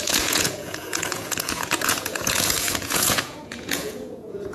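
Clear plastic wrapping crinkling and tearing as it is peeled off a plastic watercolour paint palette, with dense sharp crackles that die down about three and a half seconds in.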